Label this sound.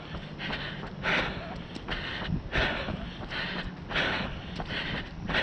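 running footsteps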